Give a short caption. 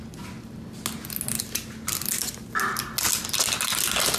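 Plastic wrapping of an LOL Surprise ball being peeled and crinkled by hand.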